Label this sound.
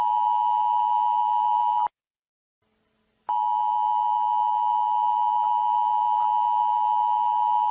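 alert tone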